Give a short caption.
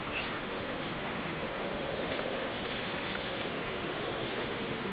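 Forest ambience at the nest.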